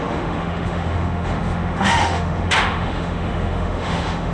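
Steady low hum of riding noise picked up by a body-worn microphone, with two quick, sharp breaths from the rider about two seconds in.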